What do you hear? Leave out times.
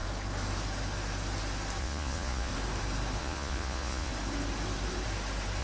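Pot of tomato stew with mackerel and plantain boiling on the stove: a steady hiss of simmering and steam over a constant low hum.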